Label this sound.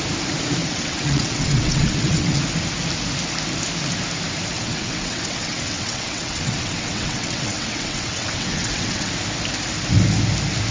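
thunder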